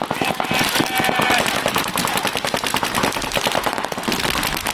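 Several paintball markers firing at once: a dense string of rapid, overlapping shots.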